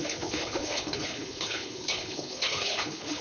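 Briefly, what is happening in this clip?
Fried rice sizzling in a steel wok while a spatula stirs and tosses it, with frequent scrapes and clinks of the spatula against the wok over the steady frying hiss.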